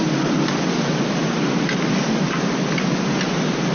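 A few faint, light clicks at uneven intervals, about five in four seconds, from handling a plastic Bug-A-Salt salt gun, over quiet room tone.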